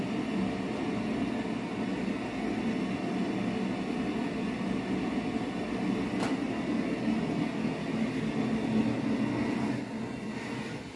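Hot pepper tincture being swished around inside a closed mouth: a steady sloshing that fades out near the end.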